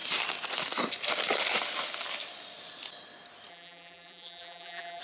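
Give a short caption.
Creamy sauce bubbling and sizzling in a frying pan over embers, heard as dense crackling in two stretches.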